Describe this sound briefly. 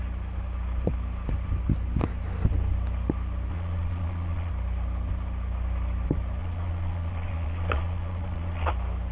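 Steady low electrical hum in a quiet room, with small handling clicks and taps.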